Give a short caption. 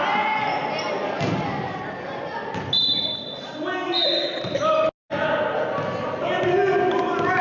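A basketball dribbling and bouncing on a hardwood gym floor during a youth game, with voices of coaches, players and spectators calling out.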